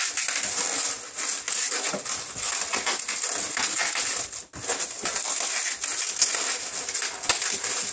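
Latex modelling balloons, a clear 260 and black balloons, being twisted and wrapped around each other by hand: a continuous scratchy rubbing of latex on latex, with a short pause about halfway through.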